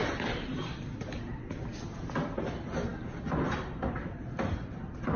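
The outer skin panel of a refrigerator door being pulled off and handled: a loud knock right at the start, a second about half a second later, then two more separate knocks later on.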